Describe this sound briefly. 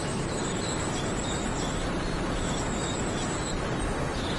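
Forest ambience: a steady hiss with scattered bird calls and high insect trills.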